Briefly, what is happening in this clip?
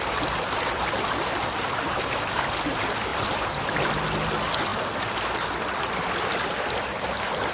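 Stream current running steadily: an even, continuous rush of flowing water.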